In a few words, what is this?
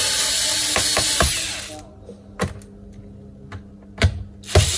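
electric screwdriver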